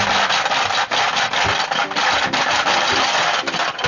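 Plastic Hungry Hungry Hippos game clattering fast and loud as the hippo levers are hammered and the hippo heads snap in and out, knocking the small toy cars around the board. The clatter dips for a moment just before the end.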